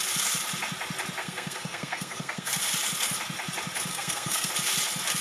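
Band saw running with an even rhythmic thumping, about eight beats a second. Three times a workpiece is pushed through the blade, each cut a short rushing noise of the blade going through wood: about half a second in, at the middle and near the end.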